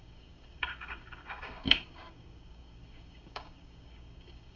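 Fabric binding being handled and clipped in place with small plastic sewing clips. There is a short rustle of handling with small clicks, a sharp clip snap just before two seconds in, and a lighter click a little later.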